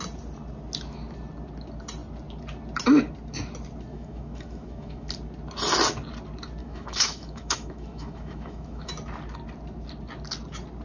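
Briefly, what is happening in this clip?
Close-up eating of noodles: chewing and mouth sounds, with several short, louder slurps and clicks scattered through.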